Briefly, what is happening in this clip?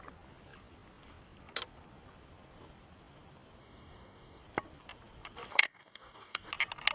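Scattered sharp clicks and taps from a baitcasting reel and rod being handled and cranked, over faint background noise.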